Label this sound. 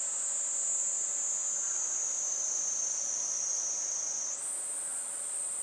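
cicada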